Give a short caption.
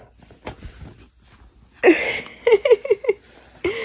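Soft rustling of fur and bedding as a small shaggy dog is handled at play.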